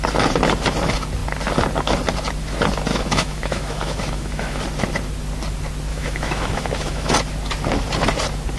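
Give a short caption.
Paper sheets on a clipboard being leafed through: irregular rustling and flapping of pages, over a faint steady low hum.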